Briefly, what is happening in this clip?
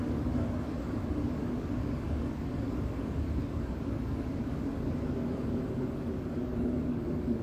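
Montreal Metro Azur (MPM-10) rubber-tyred train running at speed through the tunnel, heard from inside the car. A steady rumble of the running gear carries a hum of several steady motor tones.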